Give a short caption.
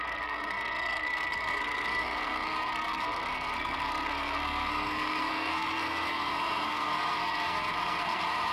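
Motorcycle engine running at road speed on a winding road, its pitch rising and falling with the throttle.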